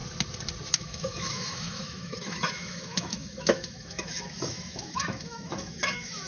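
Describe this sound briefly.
Long metal spoon stirring and scraping in a steel cooking pot of rice and potatoes, with repeated sharp clinks against the pot's sides over a steady sizzle from the pot.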